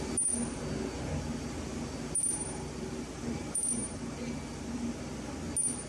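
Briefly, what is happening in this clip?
Small steel fuel-pump parts clinking as they are handled.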